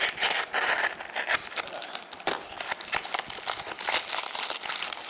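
Yellow padded paper mailer being slit with a utility knife and pulled apart by hand: crinkling and crackling paper with many sharp snaps and rips.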